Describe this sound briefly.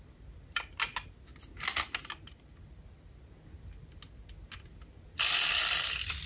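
Die-cast toy cars being handled: scattered sharp clicks and light knocks of small metal and plastic pieces.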